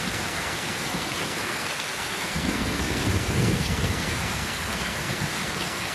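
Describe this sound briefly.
Heavy rain pouring steadily, with low thunder rumbling several times.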